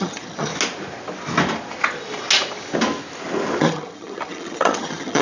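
Samsung dishwasher being tipped over onto its back: a string of separate plastic knocks and clunks from its base and tub as it is handled, with the loudest clunk near the end.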